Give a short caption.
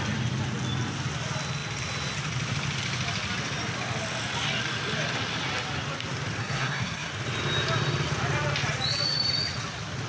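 Street noise with indistinct voices and passing vehicles.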